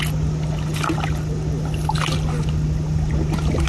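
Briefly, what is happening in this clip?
Small boat's motor running steadily with a constant low hum.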